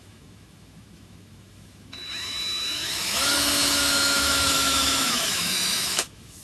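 Cordless drill spinning up about two seconds in, its whine rising in pitch and then holding steady as it bores a small pilot hole through the wood board, before stopping abruptly near the end.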